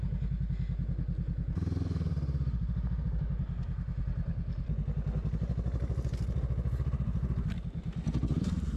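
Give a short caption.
Honda CB500X's parallel-twin engine running at low revs with a steady, rapid pulse as the motorcycle rides slowly over sandy dirt.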